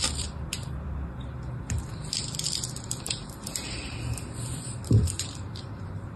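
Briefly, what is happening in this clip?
Utility-knife blade cutting into a crumbly ball of compressed soap, with crisp crackling and crunching as pieces break off and fall.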